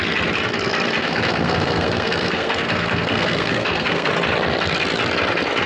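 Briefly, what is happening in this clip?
Boat engine running steadily under way, with water rushing past the hull and wind noise.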